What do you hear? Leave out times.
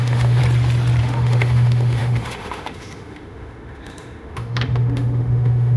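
Twin-tub washing machine's wash-side motor running with a steady low hum as the pulsator churns clothes in sudsy water.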